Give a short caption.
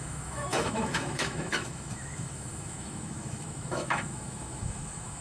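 Irregular sharp knocks and clanks at a sheet-metal wood-burning stove as its firebox is tended.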